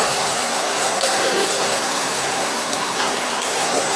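Black bean sauce with diced beef and vegetables bubbling in a wok, a steady sizzle. A metal ladle stirs it, knocking against the wok with one loud clack just after the start and a few lighter clicks later.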